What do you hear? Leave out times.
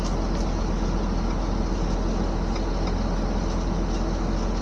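Excavator's diesel engine running steadily, a constant low hum heard from inside the cab.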